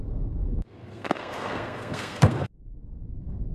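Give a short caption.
Several sharp thuds, each closing a short loud stretch over a low rumble.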